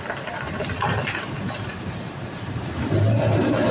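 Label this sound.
car engine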